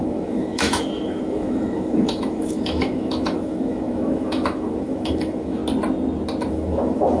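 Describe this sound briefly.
Computer keyboard being typed on.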